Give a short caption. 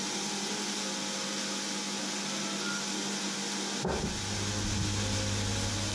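Marinated meat sizzling in a hot cast-iron grill pan, a steady frying hiss with a few sharp pops, over a steady low hum.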